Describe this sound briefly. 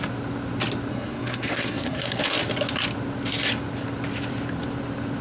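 Paper handling: cardstock and tracing paper being picked up, slid and laid on a cutting mat, in scattered bursts of rustling, crinkling and small taps.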